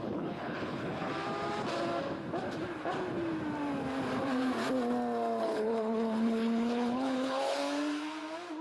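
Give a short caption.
Porsche 911 race car's flat-six engine driven hard, its pitch climbing and falling back again and again as it revs up through the gears and drops back for the bends.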